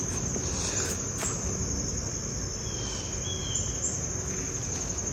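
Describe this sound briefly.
Crickets chirring as a steady high trill in woodland, over a low rumble.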